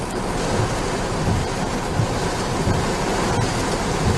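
Heavy tropical-storm rain pelting a car, heard from inside the cabin, while the windshield wipers sweep. A low rumble pulses about every two-thirds of a second under the steady hiss of the rain.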